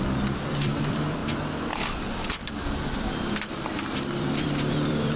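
A vehicle engine running at a steady pitch, a second engine note joining about three and a half seconds in, with a few sharp clicks over it.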